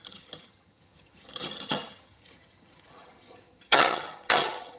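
Sheet-steel panels of an IKEA Hällan metal cabinet clanking and rattling as they are worked together, then three sharp metallic bangs near the end as a part is knocked to seat it and make it click into place.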